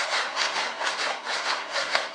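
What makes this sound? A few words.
sandpaper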